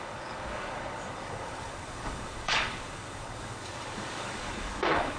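A flag flapping in the wind over faint, steady outdoor wind noise, with two short, sharp swishes of the cloth, one near the middle and one near the end.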